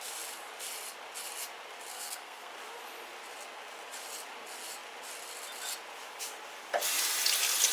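A Turkish shavette's half blade scraping stubble and lather off the neck in a run of short strokes. Near the end comes a loud burst of running tap water lasting about a second and a half, rinsing the blade.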